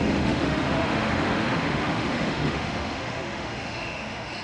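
A train running on the rails, a steady rushing rumble that slowly gets quieter.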